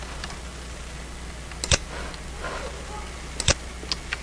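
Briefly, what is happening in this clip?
Computer keyboard typing.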